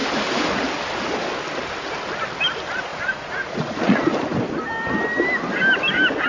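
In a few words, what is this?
birds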